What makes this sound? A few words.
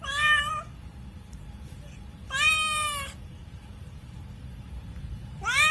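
cat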